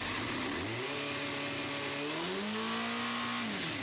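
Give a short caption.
2001 Suzuki GSX-R750's inline-four engine running with the airbox off and the throttle-body intakes open, revved in a series of throttle blips.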